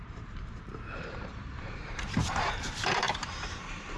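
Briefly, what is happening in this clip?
Handling noise of work at the top of a ladder: scattered sharp clicks and knocks as hands fit drop hardware.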